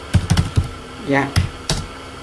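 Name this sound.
keyboard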